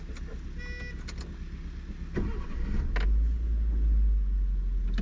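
Engine of a small manual-transmission van heard from inside the cab, a low running rumble that swells louder about three seconds in. A few sharp clicks and a short beep-like tone about a second in sit over it.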